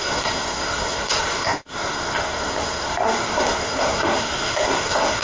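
Chopped onions and a bay leaf sizzling in oil in a non-stick frying pan, with a wooden spatula scraping and tapping against the pan now and then as they are stirred. The sound cuts out briefly about one and a half seconds in.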